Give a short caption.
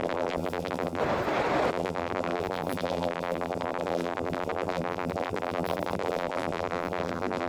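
Honda CB150R motorcycle under way on a highway.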